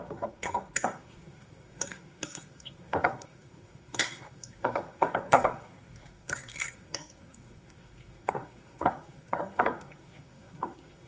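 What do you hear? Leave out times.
Metal fork mashing ripe bananas on a plate: the tines clink and scrape against the plate in irregular strokes.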